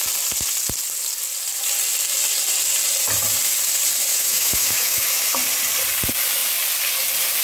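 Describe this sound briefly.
Soaked rice sizzling as it fries in hot ghee and oil in a deep frying pan, stirred with a wooden spatula that knocks against the pan a dozen or so times.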